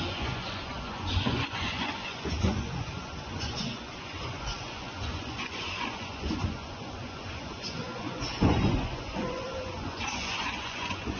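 Bottling and case-packing line machinery running with a steady din, with short hisses of compressed air and scattered clunks as a gripper case packer sets 5-litre oil bottles into cartons.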